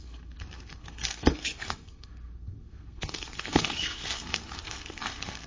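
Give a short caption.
Crinkling and tearing of a Topps baseball card retail box and its foil-wrapped packs as the box is opened and the packs are pulled out and stacked, with many small clicks and taps.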